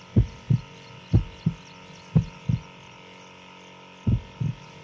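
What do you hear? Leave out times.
A crop sprayer at work while spraying a young date palm.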